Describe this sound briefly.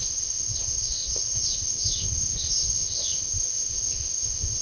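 Steady high-pitched insect drone of crickets or cicadas.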